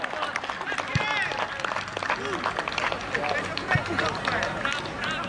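Players' voices calling out on an outdoor football pitch just after a goal, in short scattered shouts, with a few sharp claps.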